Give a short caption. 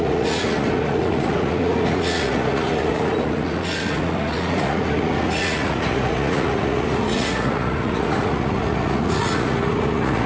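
Rotating drum of a firewood cleaner (tumbler) running steadily with a low drone.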